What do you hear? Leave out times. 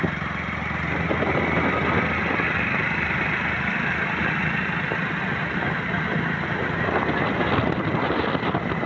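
Motor scooter engine running while riding, with wind rushing over the microphone.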